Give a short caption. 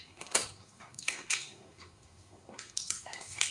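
Wet chewing, lip-smacking and biting of a man eating mutton biryani and meat off the bone with his hands.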